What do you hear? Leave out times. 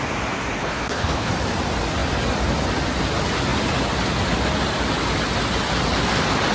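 Mountain stream rushing over rocky cascades.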